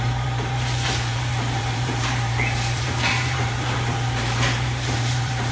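Milking parlor's vacuum milking system running with a steady low hum, with short hisses and knocks every second or so as milking units are handled on the cows.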